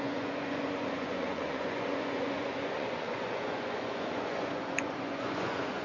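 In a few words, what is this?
ambient noise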